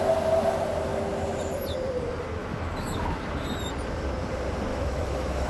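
Hino 500 concrete mixer truck driving, heard inside the cab: a steady diesel engine drone mixed with road and tyre noise, with a steady mid-pitched tone that fades out about one and a half seconds in.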